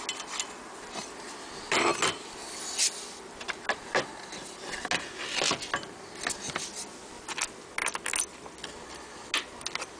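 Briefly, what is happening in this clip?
Irregular sharp clicks, knocks and light metallic clinks as the antique cast-iron hand-crank sewing machine and its wooden base are handled.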